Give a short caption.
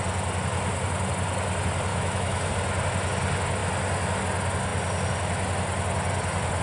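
Palesse GS12 combine harvester running steadily while it unloads grain through its auger, heard as a steady low engine drone from across the field.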